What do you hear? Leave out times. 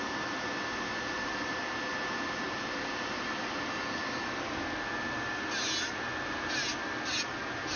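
Cordless Dremel rotary nail grinder running with a steady whine.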